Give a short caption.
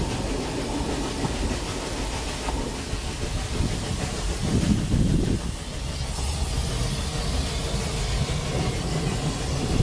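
Narrow-gauge steam train on the move, heard from an open carriage window: a steady rumble and rattle of the coach running on the track, with the hiss of the steam locomotive working at the head of the train.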